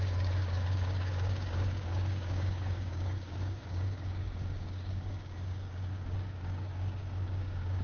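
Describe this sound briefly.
Massey Ferguson tractor's Perkins V8 diesel engine idling steadily, with a deep even throb.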